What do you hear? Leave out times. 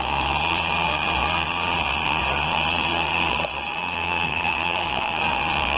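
Hitachi EX200 hydraulic excavator's diesel engine running steadily while its boom is worked, lowering the raised bucket from rooftop height.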